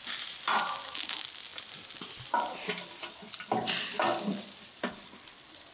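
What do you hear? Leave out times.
Shashlik kebabs sizzling in a wire grill basket over a smoking grill.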